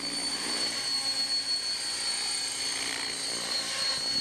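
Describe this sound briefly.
Electric RC helicopter (KDS Innova 550 fitted with KBDD rotor blades) in flight.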